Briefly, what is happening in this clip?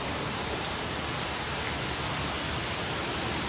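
Steady, even outdoor hiss of background noise, with a faint low hum underneath.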